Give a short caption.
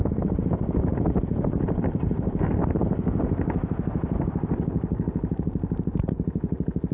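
CFMoto 300SS single-cylinder engine running as the motorcycle slows down and comes to a stop, with wind noise on the microphone.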